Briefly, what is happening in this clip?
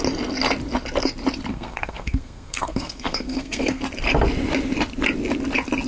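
Close-miked chewing of chewy steamed potato dumplings: wet mouth smacks and many short clicks.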